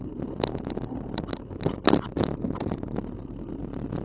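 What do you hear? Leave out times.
Rocky Mountain Element 930 mountain bike rolling down a dirt trail, picked up by a camera strapped to the bike: a constant rumble of tyres and rattle of the frame, with frequent sharp knocks and clatter over bumps.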